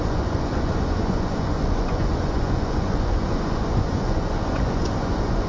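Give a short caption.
Steady road and engine noise inside a car's cabin while driving over snow-covered streets, a constant low rumble without breaks.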